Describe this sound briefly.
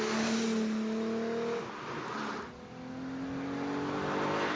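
Audi A6 4B's reworked 2.8-litre 30-valve V6 through a 3-inch stainless exhaust with headers and race catalytic converters.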